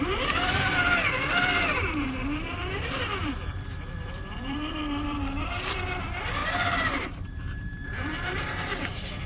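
Electric motor and gear whine of a Traxxas TRX-4 Ford Bronco RC crawler, its pitch rising and falling with the throttle as it crawls over moist sand. It cuts out briefly near the start and again about seven seconds in, with one sharp click shortly before the second pause.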